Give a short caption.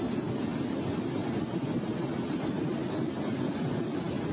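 Muddy floodwater rushing down a street as a steady torrent.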